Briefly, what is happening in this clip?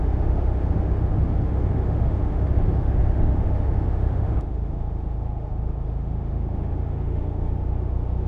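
Royal Enfield Scram 411's single-cylinder engine running steadily as the motorcycle rides along, mixed with wind noise on the action camera's microphone.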